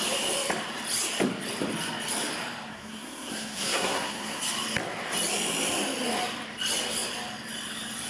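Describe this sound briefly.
Radio-controlled monster truck driving on a concrete floor, its motor and gears whining and surging with the throttle, with a few sharp knocks.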